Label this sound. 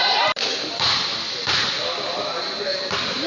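basketball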